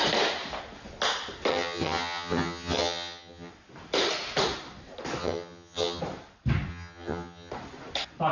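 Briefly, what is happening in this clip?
Mini-stick hockey play on a hardwood floor: a run of sharp, irregular clacks and knocks of plastic sticks and puck on the floor, with scuffling bodies and vocal grunts from the players.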